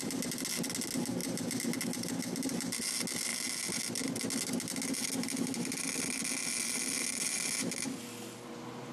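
Wire-feed welder running a continuous bead on steel, joining up earlier tack welds: an even crackling sizzle of the arc that stops abruptly about eight seconds in. A steady low hum runs underneath.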